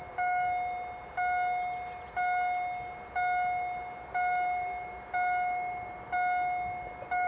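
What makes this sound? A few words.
crossing bell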